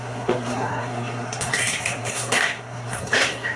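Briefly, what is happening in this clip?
Kitchenware clattering against the stove and counter: a few light clicks.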